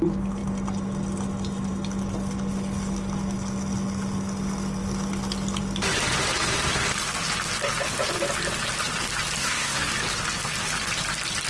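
A few light knocks as chicken franks are laid into a nonstick frying pan, over a steady low hum. About halfway in, the hot oil starts sizzling around the franks as they fry.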